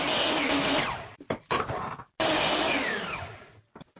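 Ace 10-inch compound miter saw with a carbide-tipped blade, its motor winding down after cuts through wood: a quiet falling whine, heard twice, with near silence and a few clicks between.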